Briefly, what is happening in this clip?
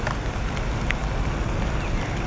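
Boeing 787-8 Dreamliner's turbofan engines running on the runway as a steady low rumble, with a faint rising whine part way through.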